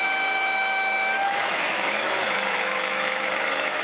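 A horn sounding in long steady blasts over the running engines of demolition derby cars. A higher blast cuts off about a second in, and a lower-pitched one follows.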